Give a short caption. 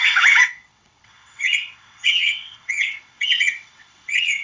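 Bird calls in two parts.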